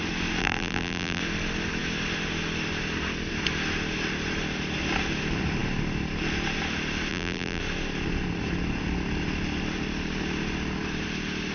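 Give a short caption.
Yamaha YFZ450R quad's single-cylinder four-stroke engine running at a fairly steady pitch while riding along, heard close up from on board, with only mild rises and dips in engine speed.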